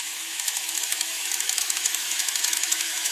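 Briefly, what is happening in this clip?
Model trains running on the layout track.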